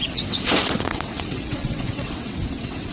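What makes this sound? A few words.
cow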